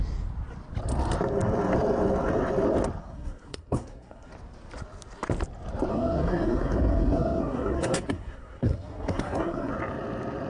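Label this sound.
scooter wheels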